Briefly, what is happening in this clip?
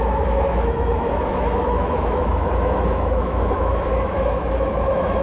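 Steady running noise inside a moving public transit vehicle: a deep rumble with a steady motor hum over it.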